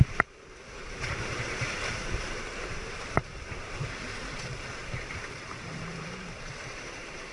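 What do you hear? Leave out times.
Breaking surf and whitewater foam rushing and splashing close around a surf kayak, rising in several louder surges, with a few sharp knocks.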